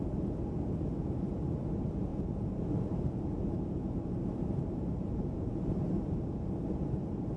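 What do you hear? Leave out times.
Steady low cabin noise of a Boeing 737-500 in flight, from its CFM56-3 turbofan engines and the air rushing past the fuselage, heard inside the cabin at a window seat by the wing. A faint steady tone sits above the even noise throughout.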